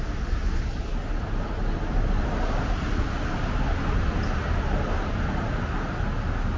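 Steady outdoor city noise: a constant low rumble of road traffic with a hiss over it, with no distinct single event standing out.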